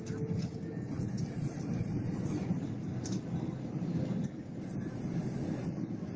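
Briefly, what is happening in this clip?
Jet airliner cabin noise during the landing roll: a loud, steady low rumble from the engines and the wheels on the runway.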